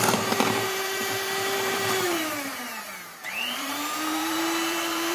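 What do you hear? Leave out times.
Electric hand mixer running steadily, its beaters creaming butter and sugar in a glass bowl.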